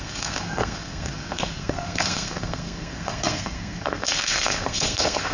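Thin plastic wrapping crinkling and paper rustling as an instruction booklet is pulled out of its plastic sleeve and unfolded. The sound is a run of scattered sharp crackles that grows busier and louder over the last couple of seconds.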